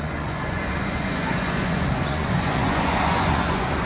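Steady low rumble of road traffic going by in the background, swelling a little about two and a half seconds in.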